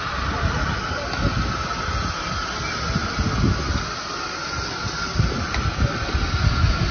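Steady hiss of escaping steam from a traction engine in steam, with an uneven low rumble underneath.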